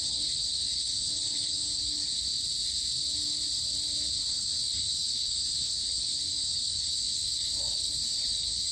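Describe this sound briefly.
Evening insect chorus of crickets and similar insects.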